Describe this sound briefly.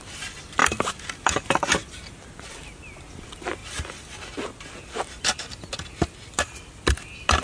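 Small axe chopping a thin wooden stick: sharp wooden cracks in quick runs of several strokes.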